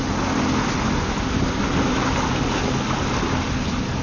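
Motorboat engine idling with a steady low hum, with water splashing and sloshing around the hull.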